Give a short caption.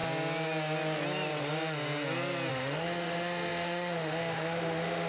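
Two Stihl MS 881 two-stroke chainsaws at full throttle, cutting through a thick log together, their engine pitch dipping and recovering under load.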